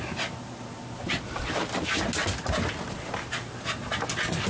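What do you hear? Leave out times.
Corgi panting from play, in short uneven breaths.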